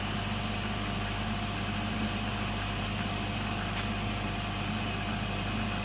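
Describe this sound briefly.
Steady hum of running laboratory machinery, several constant tones over a low drone.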